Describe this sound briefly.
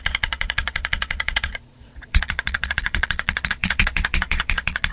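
Fast typing on an MK870 mechanical keyboard with its stock steel plate and plate-mounted stabilizers, fitted with JWK Black linear switches and DCX doubleshot ABS keycaps.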